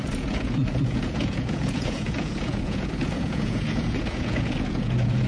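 Steady low background noise inside a car cabin, with two short murmured vocal sounds about half a second in and a low steady hum coming in near the end.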